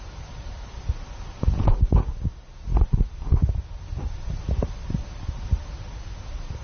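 Handling noise on a mobile phone's microphone: irregular low thumps and a few sharper knocks, bunched together about two to four seconds in, over a faint low hum.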